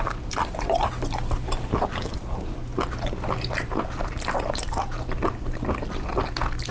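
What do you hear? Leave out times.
Close-miked eating sounds: biting and chewing food, with many irregular, moist crunching clicks. A low steady hum runs underneath.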